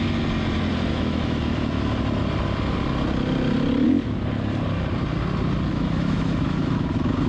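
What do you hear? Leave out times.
Motocross bike engines racing, revving up and down repeatedly, over a steady din of engine noise.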